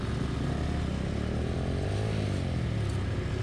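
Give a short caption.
ATV engine running under way, with steady wind noise.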